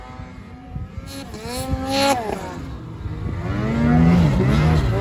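Ski-Doo 850 Turbo two-stroke snowmobile with an RPM chambered titanium muffler, riding hard in deep powder. The engine revs up and drops off sharply about two seconds in, then comes up loudest near the end as the sled passes close by.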